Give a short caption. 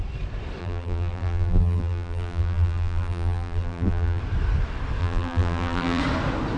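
Steady wind rumble on the microphone of a bicycle-mounted action camera, with cars passing on the road.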